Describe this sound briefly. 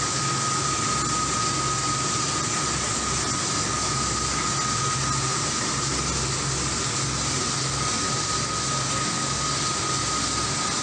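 Commercial drum coffee roaster running while the stirring arms in its cooling tray sweep roasted beans round: a steady mechanical whir and rushing hiss with a thin, steady whine over a low hum.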